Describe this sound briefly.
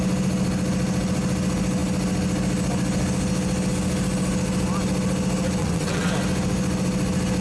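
Diesel freight locomotive idling, a loud steady hum with unchanging tones.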